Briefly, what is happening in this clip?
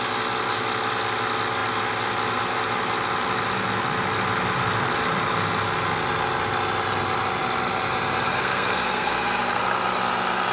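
Steady mechanical hum of a homemade downdraft wood gasifier's motor-driven blower, running evenly while it feeds woodgas to a stove burner.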